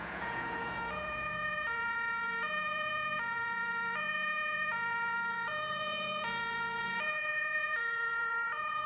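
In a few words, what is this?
siren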